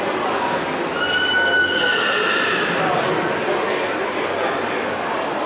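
A horse whinnying once, a high call of about a second and a half, over the steady chatter of a crowd.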